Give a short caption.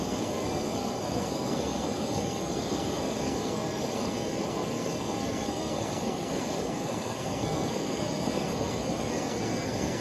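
Gas blowtorch burning with a steady rushing noise as it heats the old track rod end on a car's suspension arm so it will unscrew.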